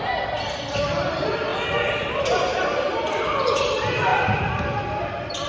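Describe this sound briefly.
Basketball being dribbled on a hardwood gym floor, with repeated bounces, under voices from players and spectators that echo in the large hall.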